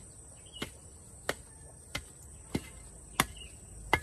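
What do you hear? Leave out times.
A steady high insect drone.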